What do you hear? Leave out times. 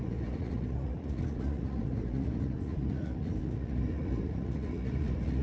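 1911 electric tram running along its rails, heard from inside the wooden car: a steady rumble from the wheels and running gear.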